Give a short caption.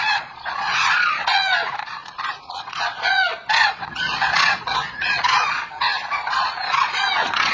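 A large flock of demoiselle cranes calling all at once.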